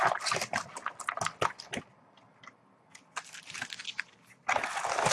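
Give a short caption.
Crinkling and rustling of plastic wrap being torn off a Topps Chrome trading-card hobby box, with cardboard scuffs as the lid is opened and the foil packs are pulled out. It comes in irregular bursts.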